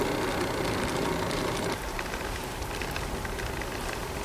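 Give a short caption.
Riding noise from a bicycle-mounted camera: a steady rush of wind over the microphone mixed with tyres rolling on an asphalt lane, with fine ticking on top.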